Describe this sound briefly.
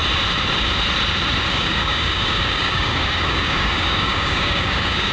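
Wind rushing hard over the camera's microphone in wingsuit flight.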